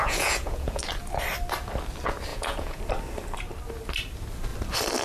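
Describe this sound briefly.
Close-miked eating sounds: a person biting and chewing soft Indian sweets, with wet mouth clicks and smacks.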